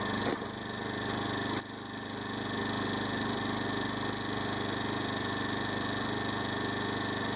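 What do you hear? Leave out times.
Champion 2000 W inverter generator's small four-stroke engine starting up and running steadily.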